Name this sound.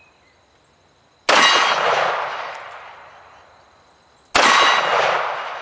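gunshot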